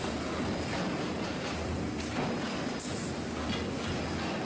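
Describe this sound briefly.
Hexagonal wire mesh (gabion basket) weaving machine running steadily: a loud, even mechanical din with many small clicks throughout.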